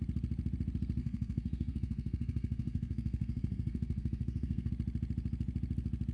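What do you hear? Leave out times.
Yamaha XT660Z's single-cylinder four-stroke engine running at a steady speed through a Dominator aftermarket exhaust with no dB killer fitted: a loud, even, low pulsing exhaust note that holds without revving.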